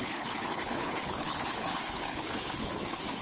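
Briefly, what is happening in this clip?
Wind rushing over a handheld camera's microphone while snowboarding downhill, mixed with the board sliding over hard snow. The noise is loud and steady, with small swells.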